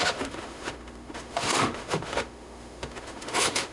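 A plastic refrigerator evaporator cover being handled and pulled off: a few separate plastic knocks and scrapes, the loudest about two seconds in and two more near the end.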